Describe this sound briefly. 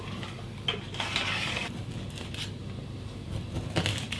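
Metal scraper blade scoring and scratching into an old lath-and-plaster wall: a run of irregular scrapes and small ticks.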